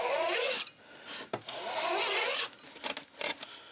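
Veneer saw cutting two-ply walnut veneer in two short scraping strokes. A few light clicks follow near the end.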